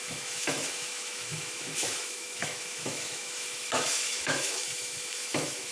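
Chopped onions and tomatoes with freshly added spice powders sizzling in a stainless steel frying pan while a spatula stirs them in, with irregular scraping knocks of the spatula against the pan.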